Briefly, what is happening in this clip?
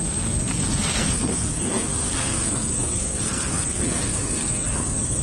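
Steady high-pitched insect chorus, with faint footsteps in the grass.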